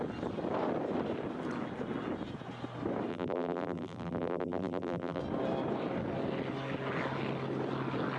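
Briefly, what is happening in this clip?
Extra 330XS aerobatic plane's piston engine and propeller running through a display, the sound swelling and fading as it manoeuvres.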